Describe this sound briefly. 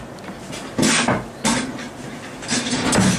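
Irregular knocks and bangs, like drawers or cupboards being handled, over a steady hiss.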